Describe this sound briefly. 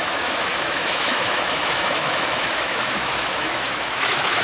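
Rushing water of a small river rapid, a steady whitewater rush.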